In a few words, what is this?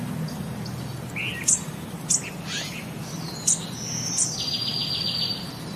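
bird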